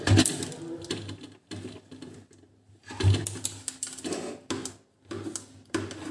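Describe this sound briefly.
Insulated wire being stripped and threaded into white plastic switch boxes while the plastic switch plates are handled: irregular plastic clicks, knocks and rustles.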